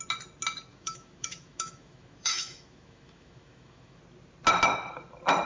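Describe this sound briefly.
Wooden spoon scraping mashed banana off a ceramic plate into a metal saucepan: a run of sharp clinks, each ringing at the same pitch, with a few louder knocks near the three-quarter mark.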